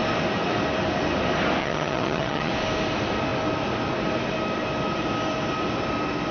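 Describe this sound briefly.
Airliner jet engines running at high power.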